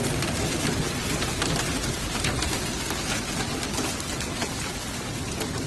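Heavy hail and rain pelting a flooded street: a steady rush of rain with many sharp ticks and clicks from hailstones striking.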